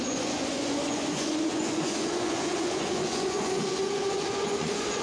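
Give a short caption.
Soviet-built 81-717/714 metro train pulling out of the station: its traction motors whine, rising steadily in pitch as it gathers speed, over a steady wheel rumble with irregular clicks from the rail joints.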